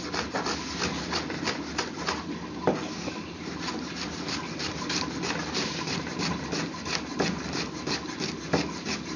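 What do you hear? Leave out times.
Chef's knife chopping sliced grilled onion on a plastic cutting board.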